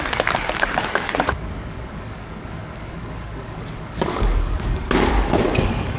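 Scattered applause for about two seconds, then quiet until a tennis serve strikes the ball about four seconds in, followed by a few racket hits and ball bounces of the rally.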